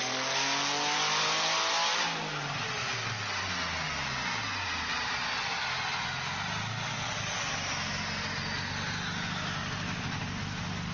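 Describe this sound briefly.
Twin-turbocharged Nissan 350Z's 3.5-litre V6 making a full-throttle pull on a chassis dyno.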